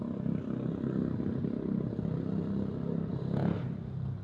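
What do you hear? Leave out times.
A motor vehicle passing on the street.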